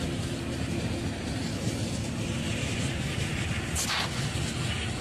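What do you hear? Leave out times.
Rumble of a moving bus heard from inside the cabin.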